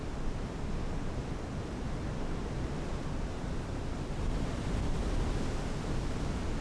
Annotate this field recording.
moor landscape, strong wind heard in a shelter, (Sony PCM D50, Primo EM172)